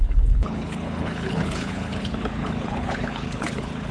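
Motorboat engines running steadily, a low drone with a faint hiss over it. A heavy low rumble cuts off suddenly under a second in.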